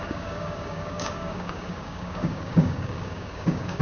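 Small CNC milling machine humming steadily with a faint whine, while the operator re-jogs the axis to reset the Haimer 3D taster against the workpiece; a few soft knocks and clicks come through.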